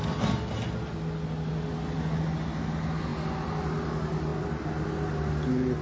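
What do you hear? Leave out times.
A large vehicle engine running steadily at a constant pitch.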